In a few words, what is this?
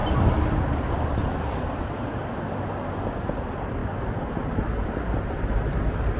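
traffic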